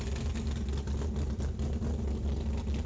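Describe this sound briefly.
Mud bog truck's exposed V8 engine, with short open header pipes, idling loudly and steadily.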